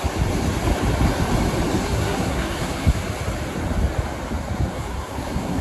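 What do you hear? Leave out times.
North Sea surf washing onto a sandy beach in a steady rush, with wind buffeting the microphone.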